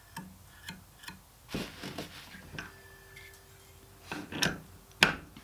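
Light clicks and knocks of a Lansky knife-sharpening clamp being handled, lifted off its metal pedestal mount and set back on it, with a brief scrape about one and a half seconds in and a sharper knock near the end.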